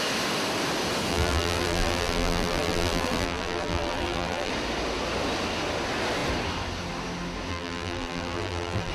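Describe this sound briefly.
Steady rushing jet noise with a low rumble from a Lockheed Martin F-35B hovering on its lift system, its downwash blasting the sea below.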